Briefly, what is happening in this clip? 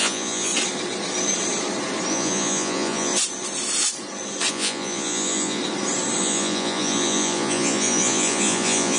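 Kenmaster 12V mini portable air compressor running steadily while it pumps up a car tyre through a hose on the valve.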